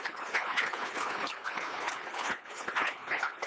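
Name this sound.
applause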